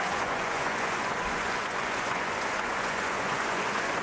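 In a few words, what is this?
audience applause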